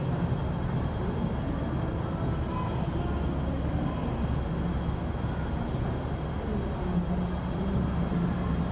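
Hong Kong double-decker electric tram running: a steady low rumble with a hum from the wheels and running gear on the rails.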